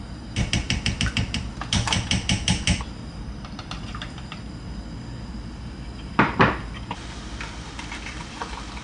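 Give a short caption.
Kitchen utensil work: three bursts of rapid, even clicking strokes.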